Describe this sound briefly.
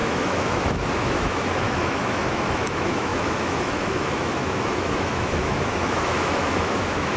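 Steady wash of sea surf and wind, with wind buffeting the microphone in low rumbles.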